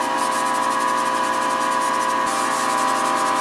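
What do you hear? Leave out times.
Hose-fed compressed-air paint spray gun hissing steadily as it sprays paint, over a steady machine hum.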